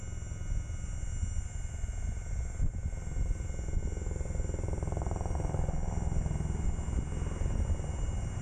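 Electric-hydraulic power trim pump of a Volvo Penta SX outdrive running with a steady whine and hum as it tilts the drive down. There is one sharp click about two and a half seconds in.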